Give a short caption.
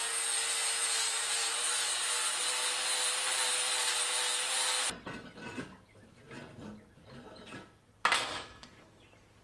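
Angle grinder grinding the rough torch-cut end of a steel pipe smooth, a loud, steady whine over the grinding noise.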